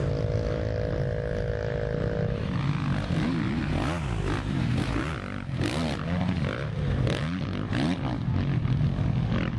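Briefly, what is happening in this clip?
Off-road motorcycle and quad engines revving on a dirt motocross track. The pitch rises and falls as the riders throttle on and off.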